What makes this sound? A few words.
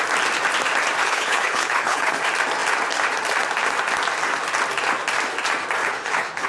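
crowd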